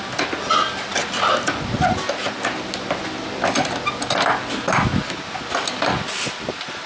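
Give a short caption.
Irregular light clicks and knocks of thin wooden laminations being handled and pressed against a plywood bending form.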